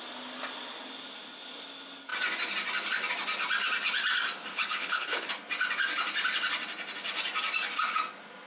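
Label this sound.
hand tool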